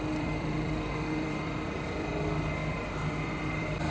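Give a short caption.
Metro station noise.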